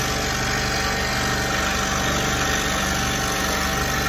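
Scroll saw running steadily, its pinless blade stroking rapidly up and down as it cuts a script-letter pattern in a painted wooden board.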